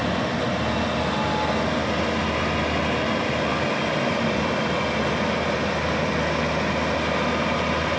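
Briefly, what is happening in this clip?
Maxxi Bimo tracked combine harvester's engine running steadily at a loud, even level as the machine crawls across a ditch.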